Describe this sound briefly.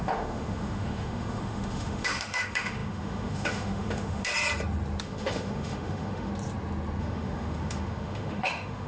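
Metal spoon stirring pork pieces in a pot, scraping and knocking against the pot in irregular clinks over a steady low hum.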